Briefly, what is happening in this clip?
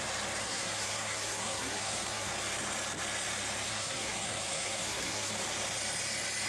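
Inside the cabin of a single-engine Cessna propeller plane, its piston engine running steadily at low taxi power with the propeller turning, heard as an even low hum under a noise haze.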